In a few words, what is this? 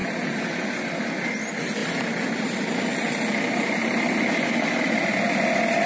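bus engine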